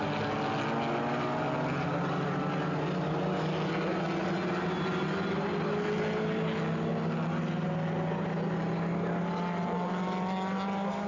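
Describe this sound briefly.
Engines of classic GT racing cars running hard on a circuit: a steady engine note under another that climbs slowly in pitch as a car accelerates away.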